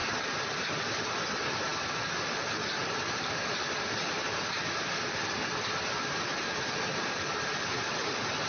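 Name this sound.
factory machinery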